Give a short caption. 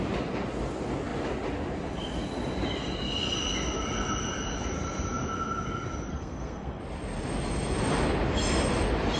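New York City subway train of the R142/R142A type running through the station with a continuous rumble, its steel wheels squealing on the rails in high, shifting tones.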